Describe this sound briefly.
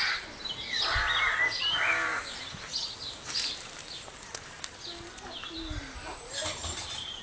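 Small birds chirping and singing on and off.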